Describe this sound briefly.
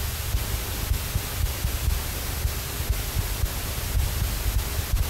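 Low rumble and hum in a Cessna's cabin during the landing rollout.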